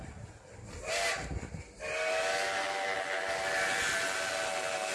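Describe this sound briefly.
Steam locomotive's whistle blowing at the head of the train, heard from a passenger car.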